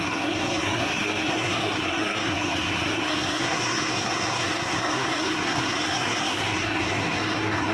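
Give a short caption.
Pompong longboat engines running at speed over rushing water.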